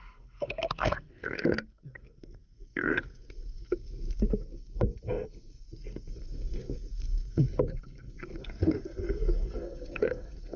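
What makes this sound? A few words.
water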